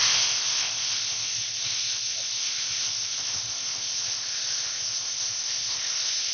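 Compressed-air blow gun on a shop air hose hissing steadily as it blows dust out of a masked car's body seams before painting.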